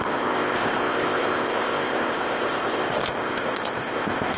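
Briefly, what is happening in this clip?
Steady rushing of a flowing river.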